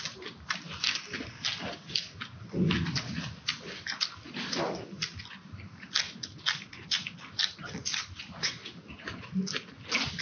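People chewing and smacking their lips while eating pork and kimchi stir-fry: a busy, irregular run of short clicks and smacks.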